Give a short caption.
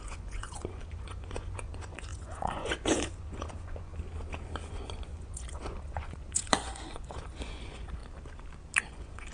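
Close-miked eating: loud crisp crunching bites into a raw white onion and chewing, with wetter chewing of chicken and rice in yogurt sauce in between. A steady low hum sits under it.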